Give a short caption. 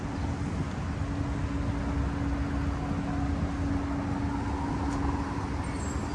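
City street traffic noise: cars and other vehicles running past at an intersection, a continuous rumble.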